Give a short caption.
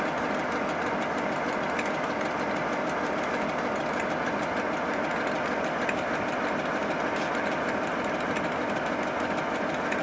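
Colas Rail class 47 diesel locomotive and preserved class 20 diesels passing at low speed: a steady diesel engine drone with wheel and rail noise.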